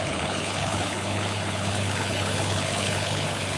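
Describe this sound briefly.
International Harvester farm tractor's diesel engine running hard under full load as it drags a weight-transfer pulling sled over dirt, with a steady low engine note.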